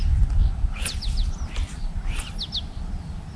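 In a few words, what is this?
bird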